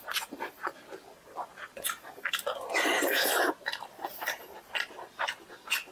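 Mouth chewing a mouthful of rice and chicken curry: a steady run of short wet smacking clicks, with a longer, louder wet noise about three seconds in.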